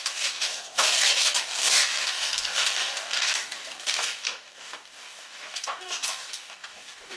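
Wrapping paper being torn and crumpled off a gift box: a run of rough ripping and crinkling bursts, loudest in the first half, dying away about halfway through.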